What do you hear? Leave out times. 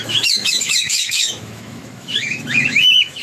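Lovebirds in an aviary chattering, with many short, high, rapid chirps and squeaks in clusters throughout, mixed with the flutter of wings as birds hop and fly between perches.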